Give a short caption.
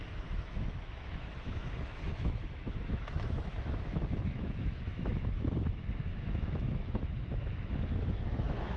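Wind buffeting the microphone of a moving bicycle, over road traffic.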